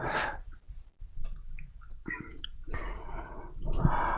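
Trading cards being handled close to the microphone: scattered light clicks and short rustles as a card is turned and moved between the fingers.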